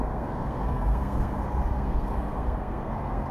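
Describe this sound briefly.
Car driving on city streets: a steady low rumble of road, tyre and engine noise from traffic.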